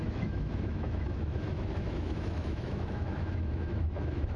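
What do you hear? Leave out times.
Freight cars of a long mixed freight train, tank cars and covered hoppers, rolling past at speed: a steady rumble of steel wheels on rail with clickety-clack from the wheels over rail joints. A faint high steady whine runs through much of it.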